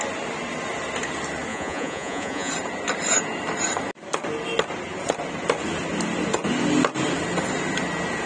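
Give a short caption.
Street-food stall kitchen clatter over a steady background hum: frequent sharp knocks and clicks of utensils and dishes.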